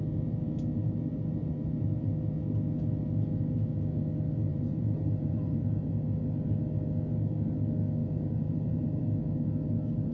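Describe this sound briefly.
Steady drone of an Airbus A330's twin jet engines and the airflow, heard inside the cabin during the climb after take-off, with several steady hum tones.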